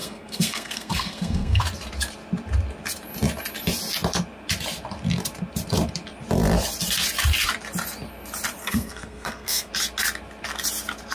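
A sheet of origami paper being handled and pressed into small crimp folds with the fingers: irregular crinkling and rustling, with a few soft low knocks early on and a louder rustle about halfway through.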